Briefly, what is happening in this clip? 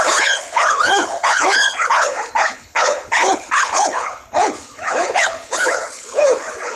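Dogs barking and yipping, short high calls following one another almost without pause.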